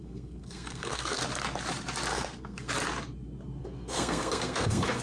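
Plastic bag of rice crinkling as it is handled and set down among other groceries, in several bursts of rustling, with a dull thump about four and a half seconds in.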